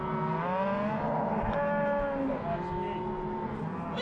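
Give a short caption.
A herd of cattle mooing, several long drawn-out calls one after another, some overlapping at different pitches.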